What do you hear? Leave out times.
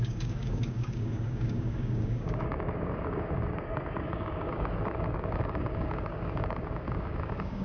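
Audio from cameras mounted on racing road bicycles: wind rushing over the microphone and tyre noise on the road, changing in character at each cut between cameras.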